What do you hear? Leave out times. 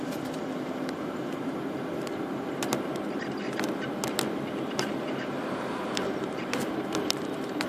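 Car running at low speed, heard from inside the cabin: a steady engine and road noise.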